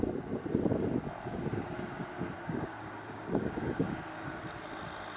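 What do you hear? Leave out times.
Kubota M6040SU tractor's diesel engine running steadily under load as it pulls a rotary cultivator through paddy mud.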